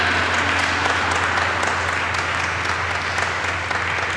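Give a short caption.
Applause from a small group, tapering off gradually, with the low ring of a large struck gong lingering beneath it.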